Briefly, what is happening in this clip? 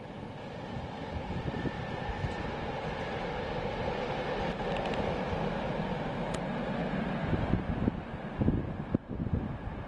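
A class 123 electric locomotive hauling a freight train passes close by.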